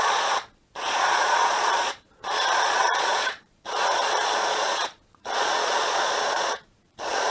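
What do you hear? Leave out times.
Airbrush spraying diluted black paint in short passes.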